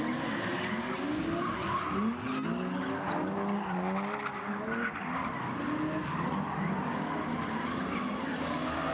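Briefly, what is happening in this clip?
BMW drift cars sliding sideways. Their engines rev up and down again and again as the throttle is worked, and their tyres squeal through the slides.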